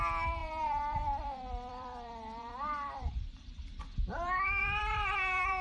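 Tabby cat yowling: one long drawn-out call that wavers and bends upward at its end, stopping about three seconds in. After a short pause, a second long yowl starts with a rising pitch.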